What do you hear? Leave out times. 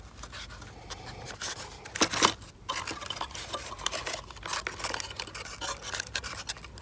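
Rustling and crunching of movement through long grass.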